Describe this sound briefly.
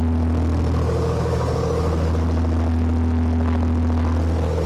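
Fishing boat's inboard engines running steadily under way, a loud continuous low drone.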